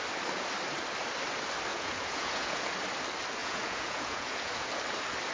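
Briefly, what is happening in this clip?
Rain-swollen creek in flash flood, its brown water rushing fast and churning in an even, loud, unbroken wash.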